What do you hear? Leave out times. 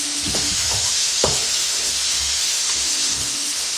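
Lamb chops sizzling in a frying pan, a steady hiss.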